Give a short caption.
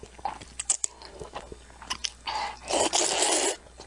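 Close-miked eating sounds: noodles slurped from a spicy broth and chewed wetly. Many small mouth clicks run throughout, broken by several longer slurps.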